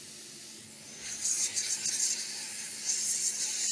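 Hot air rework station blowing through a small nozzle to melt hot glue, a high hiss that comes up about a second in, dips briefly, and cuts off near the end with a click. A steady faint hum runs underneath.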